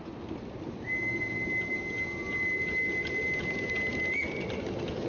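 Live-steam 5-inch-gauge model locomotive blowing its steam whistle: one steady high note held for about three and a half seconds that steps up slightly just before it stops. Under it, the hiss and clicking of the locomotive running past close by grow louder.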